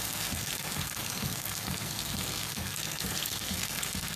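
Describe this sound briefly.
Egg, potato and aubergine batter frying in hot oil in a nonstick pan.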